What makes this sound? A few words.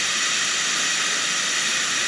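tire valve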